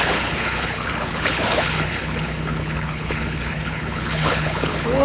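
Wind on the microphone over a steady low hum, with faint light scrapes and clicks of a metal fork lifting cooked fish meat off a hot stone slab.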